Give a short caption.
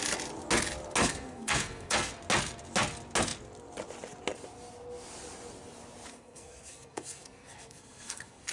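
Hands working a plastic bumper end cap onto a pickup's front bumper to seat its fasteners.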